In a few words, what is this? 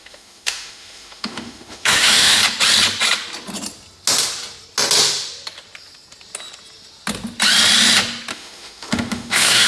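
cordless drill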